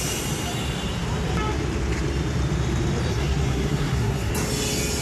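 Steady low rumble of vehicle traffic and engines, with a high hiss that fades in the first moment and cuts back in suddenly near the end.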